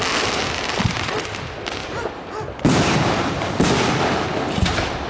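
Aerial fireworks bursting overhead in quick succession, about one sharp bang a second, with dense crackling from the shells' crackle effects in between.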